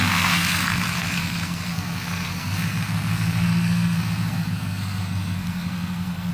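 Chevrolet Silverado pickup carrying a Meyer snowplow driving away: a steady low engine drone with tyre hiss on the wet road that fades as it pulls off. The engine swells briefly about three seconds in, then dies away.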